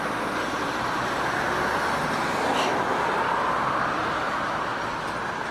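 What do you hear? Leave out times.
Road traffic on a busy multi-lane city street.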